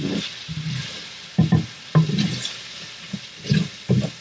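Seasoned ground turkey sizzling in a cast iron skillet while a plastic slotted turner stirs and scrapes through it in a series of short strokes. The burner has just been switched off, so the meat is sizzling on the pan's remaining heat.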